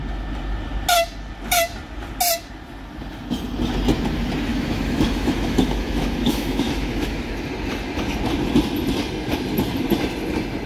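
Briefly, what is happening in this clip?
TEP70BS diesel locomotive with its 16-cylinder diesel engine approaching at the head of a passenger train, its rumble slowly growing.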